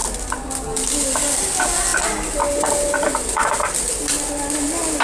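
Wooden spatula stirring fried rice in a wok, with irregular knocks and scrapes against the pan over a faint sizzle, as green peas and grated carrot are tipped in from a plastic container.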